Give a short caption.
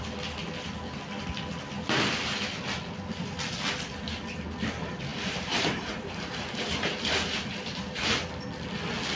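Clear plastic garment bags rustling and crinkling as packed kurtis are handled.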